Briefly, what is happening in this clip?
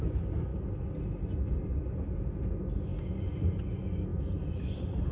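Steady low running rumble inside a moving vehicle.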